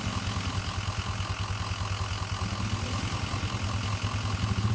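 ATV engine idling with a fast, steady low pulse. It starts to rev up right at the end as the four-wheeler pulls away.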